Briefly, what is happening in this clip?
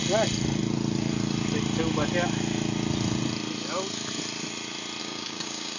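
Portable gasoline hydraulic power unit running steadily while it drives a hydraulic rescue ram rolling a car's dash.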